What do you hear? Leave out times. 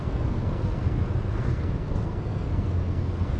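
Steady low rumble and hiss of a large exhibition hall's background ambience, with a few faint clicks scattered through it.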